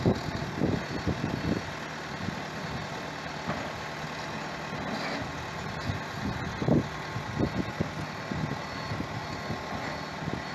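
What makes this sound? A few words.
telehandler engine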